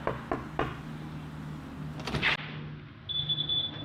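Knuckles rapping on a wooden door, four quick knocks about a quarter-second apart, then a short clatter of a latch as the door is opened about two and a half seconds in. A brief high tone sounds near the end.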